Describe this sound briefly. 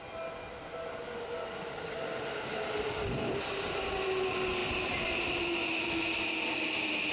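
Seibu 20000 series electric train pulling into the platform and braking: its Hitachi IGBT VVVF inverter tones fall steadily in pitch as it slows, getting louder, with a high whine.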